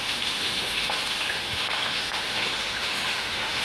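Hot oil sizzling steadily in a kadai as small pieces fry in it, with a few faint pops.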